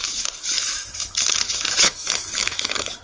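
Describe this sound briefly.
A sheet of lined notebook paper being folded and creased by hand, crinkling and rustling in irregular bursts with sharp crackles.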